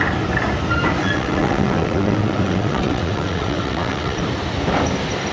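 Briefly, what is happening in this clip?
LMS passenger coaches of a steam-hauled train rolling past close by, their steel wheels running and clattering over the rail joints. There are a few short, faint squeals from the wheels or brakes.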